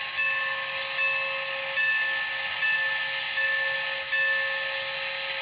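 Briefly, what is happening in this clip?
Norfolk & Western #475, a 4-8-0 steam locomotive, standing and hissing steam.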